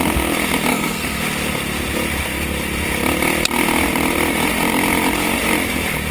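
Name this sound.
motorcycle engine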